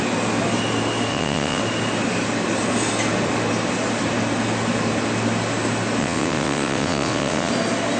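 Interior of an R160 New York City subway car running on the track and slowing into a station: a steady rumble of wheels and motors with a low hum, and a faint whine rising near the end.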